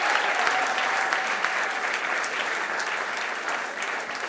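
Audience applauding, gradually dying down toward the end.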